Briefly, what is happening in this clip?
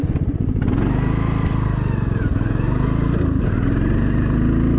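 Poulan riding lawn mower's engine running hard under way, its revs dipping and picking up a few times.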